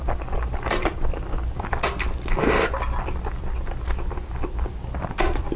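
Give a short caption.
Close-up eating sounds: crunchy chewing and bites.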